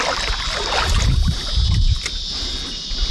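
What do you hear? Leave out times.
A steady, high-pitched insect drone.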